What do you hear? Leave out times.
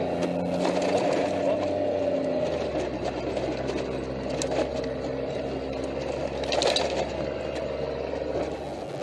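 Armored military patrol vehicle's engine running on the move, its note shifting as it changes speed.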